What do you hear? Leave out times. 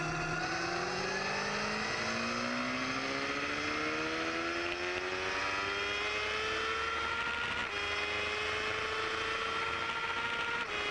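Kawasaki ZX-6R 636's inline-four engine heard from onboard, pulling hard in third gear from low revs in a roll race.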